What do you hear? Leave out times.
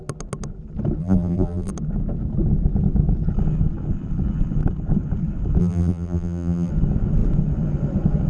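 Mountain bike riding along a dirt singletrack: a steady low rumble of tyres on the trail and wind buffeting the camera's microphone.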